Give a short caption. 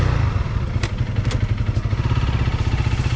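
Single-cylinder dual-sport motorcycle engine running continuously, the revs rising and falling several times, with a few sharp knocks and clatter from the bike over rough trail.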